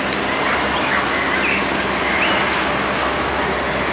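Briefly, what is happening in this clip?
Diesel engine of a PESA SA134 railbus running steadily as the railcar pulls away.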